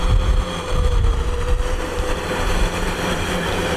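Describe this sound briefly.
Farm tractor's diesel engine running steadily under load while ploughing through flooded paddy mud, with a steady low engine hum.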